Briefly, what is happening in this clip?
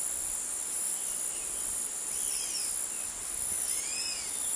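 Dusk forest insect chorus: crickets and cicadas holding two steady high-pitched drones, with short bird calls scattered throughout.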